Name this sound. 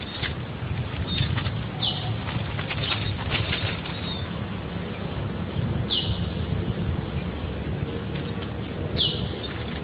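animal chirp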